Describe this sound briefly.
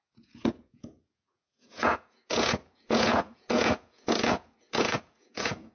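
Knife chopping an onion on a bamboo cutting board.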